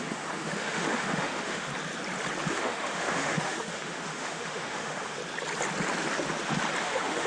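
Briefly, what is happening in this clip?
Shallow lake water sloshing and lapping, with irregular splashes from someone wading through it.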